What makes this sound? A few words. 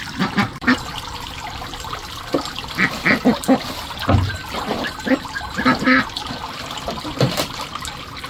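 duck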